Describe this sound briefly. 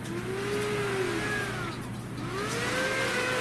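The two electric propeller motors of a Quanser dual-rotor helicopter rig whining. Their pitch rises and falls in swells that grow higher and longer.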